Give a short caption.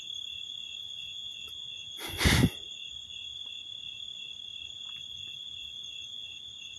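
Insects, crickets or the like, trilling in a steady, high-pitched, finely pulsing chorus.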